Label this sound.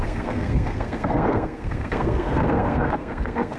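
mountain bike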